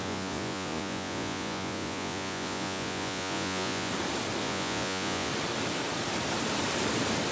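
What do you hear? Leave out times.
Ocean surf breaking and washing up the shore: a steady rushing wash of noise that swells a little now and then.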